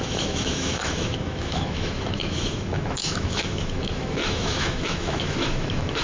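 Close-miked chewing and biting of a soft chicken malai seekh kebab, with a few sharp mouth clicks.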